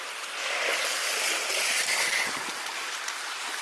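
Steady wash of the sea on a pebble shore, swelling about a second in, with a few light clicks of pebbles being handled.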